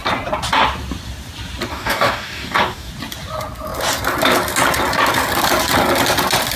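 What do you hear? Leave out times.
Hard plastic wheels of a child's ride-on trike rolling and rattling over concrete paving.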